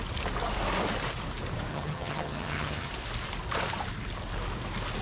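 Wind buffeting the microphone and sea water slapping against a small fishing boat, with a steady low rumble underneath and a few brief swells of splashing.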